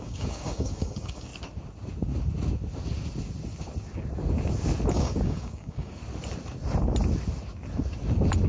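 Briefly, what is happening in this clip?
Wind rushing over a phone's microphone during a slow ski run through soft snow, mixed with the swish of skis in the snow.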